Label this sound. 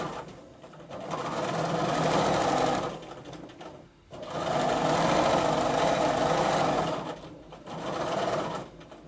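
sewing machine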